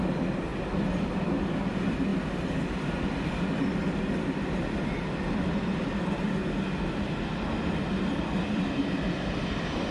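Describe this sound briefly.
A train in a station.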